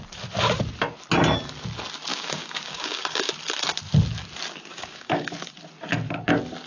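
Plastic bags and bubble wrap crinkling and rustling as small parts are unwrapped by hand, with a single loud thump a little over a second in.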